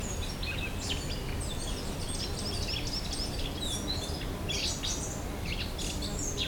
Lithuania, art the lake Luknas
Lietuva, European Union, 22 May, 14:10